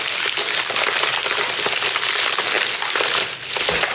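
Plastic poly mailer bag crinkling and rustling as hands pull it open and rummage inside, a continuous crackle of plastic.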